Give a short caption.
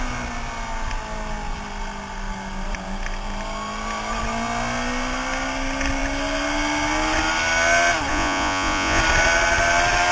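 Suzuki sportbike engine heard from an onboard mount.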